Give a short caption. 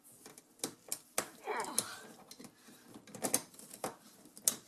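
Pliers clicking and scraping on the spring clamp of a dishwasher drain hose as the clamp is squeezed and worked loose. The clicks come irregularly throughout.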